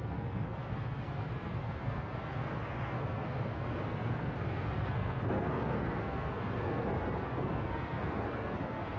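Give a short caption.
Heavy rushing, churning water with a deep rumble, swelling in several louder surges.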